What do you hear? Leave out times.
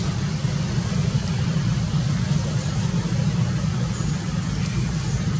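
A steady low hum that grows slightly louder.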